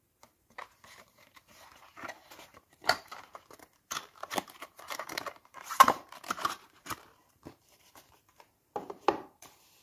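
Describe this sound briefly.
Paperboard perfume box handled and opened by hand: intermittent rustling, rubbing and scraping of the card with small taps.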